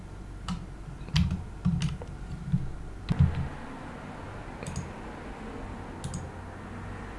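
Computer mouse and keyboard clicks: about nine short, sharp clicks spread unevenly, over a faint steady background hum.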